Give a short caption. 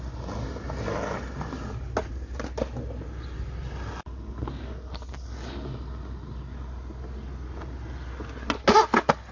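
Skateboard wheels rolling on smooth concrete, with several sharp clacks of the board's tail and wheels hitting the ground as tricks are popped and landed.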